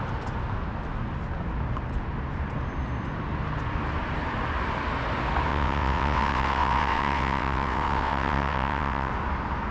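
Road traffic on a multi-lane city street: passing cars' tyre and engine noise over a steady low rumble, one car swelling past from about five to eight seconds in.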